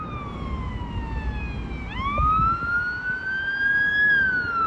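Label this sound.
siren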